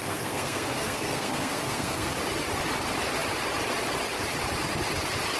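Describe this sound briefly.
Heavy rain pouring down in a steady, dense hiss, pelting the parked cars and ground.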